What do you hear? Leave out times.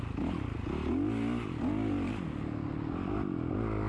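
Off-road dirt bike engine being ridden hard on a trail, the revs rising and falling continuously as the throttle is worked on and off, with rattling from the bike.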